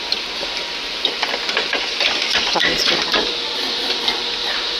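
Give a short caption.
Light clicks and taps of hard plastic and metal as a car radiator's plastic end tank and mounting clips are handled and pushed into place.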